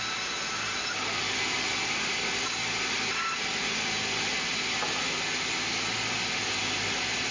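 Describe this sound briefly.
Sawmill saw running and cutting meranti boards: a steady whine over the noise of the blade in the wood, at an even loudness throughout.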